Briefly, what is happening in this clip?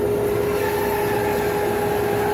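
A 2.5 hp Laguna 14BX bandsaw runs with a steady hum while its blade resaws a plum log.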